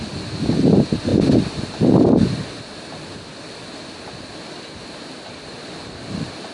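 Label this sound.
wind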